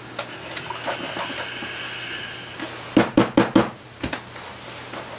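Wooden tailor's clapper knocking down on a freshly steamed denim hem on a padded ironing board: four quick knocks about three seconds in, then a lighter double knock a second later.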